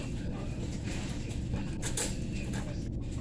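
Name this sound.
chopsticks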